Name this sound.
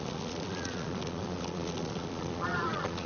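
bird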